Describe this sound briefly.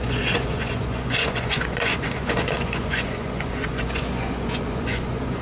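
Small plastic spoon stirring and scooping sauce in a plastic candy-kit tray.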